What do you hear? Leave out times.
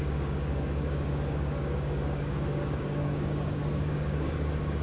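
Scania N230UD double-decker bus's five-cylinder diesel engine running as the bus drives, heard from inside the upper deck.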